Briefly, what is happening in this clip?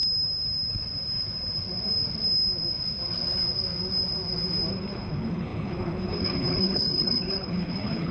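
Union Pacific freight train rolling through a curve: a steady rumble of the cars with wheel flange squeal.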